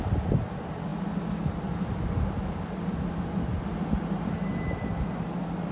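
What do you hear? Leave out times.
Steady low drone of a diesel freight locomotive's engine running.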